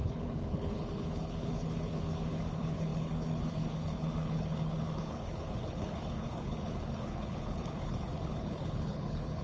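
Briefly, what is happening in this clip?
Heavy diesel truck engines running steadily.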